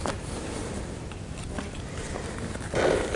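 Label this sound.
rustling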